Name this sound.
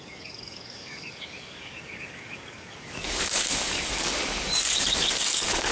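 footsteps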